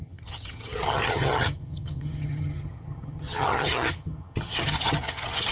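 Plastic poly mailer bag being slit with a utility knife and torn open by hand, the plastic crinkling and tearing in several uneven bursts.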